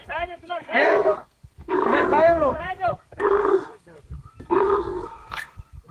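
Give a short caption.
Female dromedary camel calling while a male mounts her during mating.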